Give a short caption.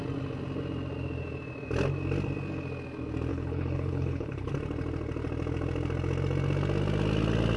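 A motor vehicle engine running steadily.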